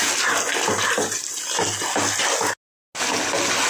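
Mutton and masala paste sizzling in a nonstick kadai with a little water added, while a spatula stirs and scrapes through it in short strokes. The sound cuts out for a moment about three seconds in.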